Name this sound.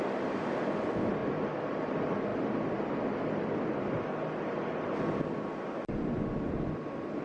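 ferry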